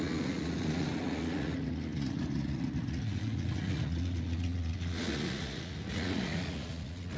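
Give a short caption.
Several muscle-car and drag-car engines idling and being revved.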